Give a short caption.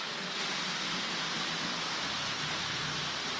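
Tri-ang R.350 Mallard 00-gauge model locomotive running fast with its coaches: a steady rushing noise of motor and wheels on the rails.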